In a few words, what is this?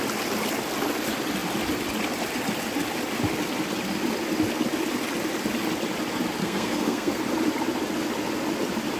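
stream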